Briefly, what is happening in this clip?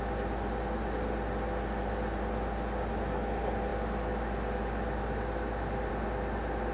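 Well-drilling rig's engine running steadily, a constant mechanical drone with a faint steady whine on top.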